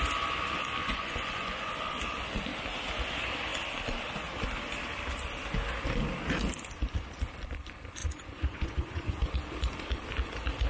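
H0 model train running on the layout's track: a steady whirring hiss with a faint whine for the first half, giving way about halfway through to a quick, uneven run of clicks and clacks.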